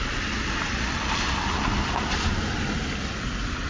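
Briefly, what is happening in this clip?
Rain falling steadily on an umbrella, an even hiss of drops over a low rumble.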